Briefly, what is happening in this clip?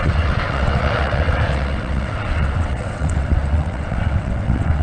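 Jet airliner climbing out after takeoff.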